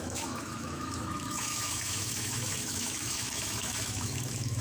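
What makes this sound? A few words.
pouring water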